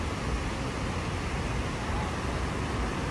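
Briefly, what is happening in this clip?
Rainbow Falls running in flood after heavy rain: a steady, even rush of falling and churning water with a deep low rumble.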